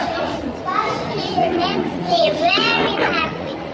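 Young children's high-pitched voices speaking, with a girl's voice in front and other small children's voices around it.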